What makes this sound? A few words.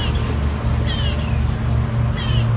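animal call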